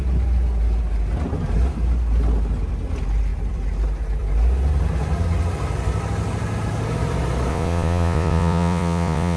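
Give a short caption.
1958 Chevrolet Corvette's fuel-injected 283 V8 pulling away and accelerating through the gears.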